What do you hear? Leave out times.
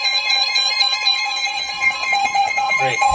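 NOAA Weather Radio 1050 Hz warning alarm tone, a steady high tone, sounding together with a weather radio's rapid pulsing alert beep. It signals an incoming tornado warning.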